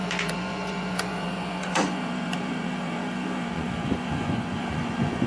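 5,000 BTU Kool King window air conditioner running on low fan with its compressor freshly started, a steady hum, with two sharp clicks early on. From about three and a half seconds in, air from the vent buffets the microphone as a hand moves up to the grille.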